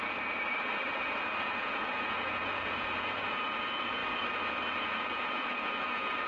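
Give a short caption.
Homemade turbojet built from a turbocharger running steadily: a loud rush of air and combustion with a steady high-pitched turbine whine.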